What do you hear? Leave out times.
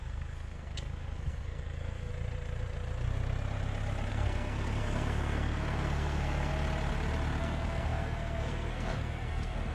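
Diesel tractor engines running: a steady low engine note throughout.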